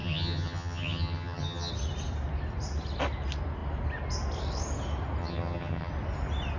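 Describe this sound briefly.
Several small birds chirping and singing in short, repeated calls, over a steady low rumble.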